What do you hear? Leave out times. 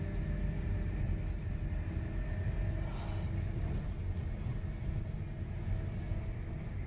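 Scania K230UB single-deck bus under way, heard from inside the passenger saloon: its five-cylinder diesel engine and running noise make a steady low drone. Faint tones in it slide up and down as the speed changes, and there is one brief rattle late on.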